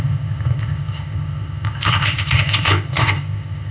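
Computer keyboard being typed on: a quick run of about six keystrokes starting about halfway in, over a steady low hum.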